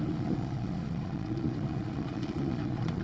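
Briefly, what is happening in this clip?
Toyota Land Cruiser 70's engine revving hard under load as it drives into deep mud.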